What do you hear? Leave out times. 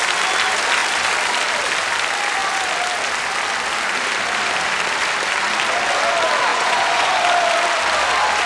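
Opera-house audience applauding steadily during a curtain call, with voices calling out here and there over the clapping.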